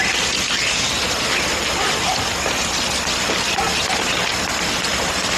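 Outdoor film ambience: a steady hiss with light ticks and clicks scattered through it.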